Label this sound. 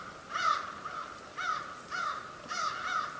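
crow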